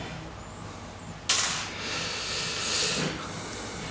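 Soft rustling hiss of hands and fingers moving a LEGO minifigure close to the microphone. A sudden rush comes about one and a half seconds in, and a second swell near three seconds.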